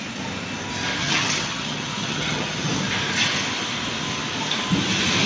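Wire mesh welding line running: a steady mechanical noise with sharp metallic clanks at uneven intervals, a few of them louder.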